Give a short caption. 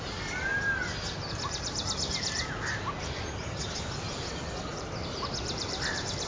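Outdoor bird calls.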